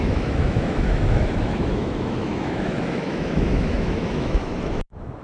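Steady rush of water pouring over a low-head dam spillway, with wind buffeting the microphone. It cuts off suddenly near the end and gives way to a quieter, steady rush of river current.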